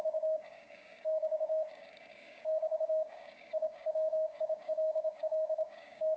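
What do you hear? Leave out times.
Morse code (CW) received on an Icom IC-703 transceiver and played through a homebrew acoustic-resonance speaker made from a 5¼-inch plastic tumbler. It is a keyed tone of one steady pitch, sitting at the cup's 650 Hz resonance, sounding in quick dits and dahs over a faint hiss of band noise.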